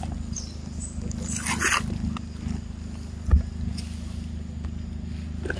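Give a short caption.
Short crackling rustles of leaves and twigs as baby monkeys scramble over the leaf litter and rocks.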